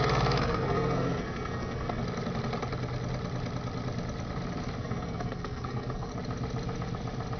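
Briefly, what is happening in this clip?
Mamod toy steam engine running fast.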